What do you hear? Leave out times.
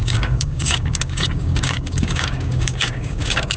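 Paper banknotes being counted by hand: a long, irregular run of crisp flicks and rustles, over a low steady hum.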